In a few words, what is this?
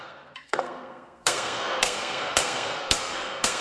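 grinder and hammer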